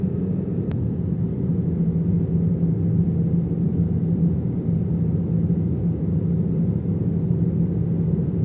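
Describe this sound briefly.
Steady low drone of an airliner's jet engines and airflow heard inside the passenger cabin during the descent, with a constant hum and no change throughout.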